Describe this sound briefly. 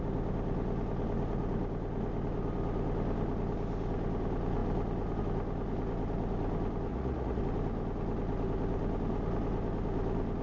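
Isuzu 2KG-LR290J4 diesel bus heard from inside the passenger cabin, its engine running at a steady, unchanging speed with a constant low drone.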